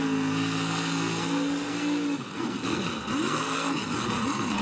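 Unlimited-class mud racing truck's engine at full throttle as it tears through a dirt pit. It is held at high revs for about two seconds, then the revs swing rapidly up and down, about twice a second.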